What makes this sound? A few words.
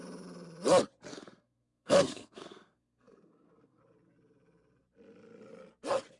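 wolf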